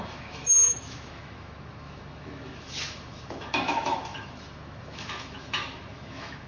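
Metal clinks and knocks as a laboratory sieve shaker is clamped shut: the lid and the clamping crossbar are fitted down the upright rods onto a stack of stainless steel sieves. A sharp, briefly ringing clink about half a second in, a cluster of clatter around three and a half seconds in, and a lone click near the end.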